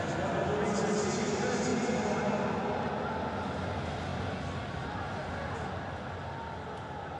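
Ambience of a large, near-empty athletics stadium: a steady wash of background noise with faint, indistinct speech in it.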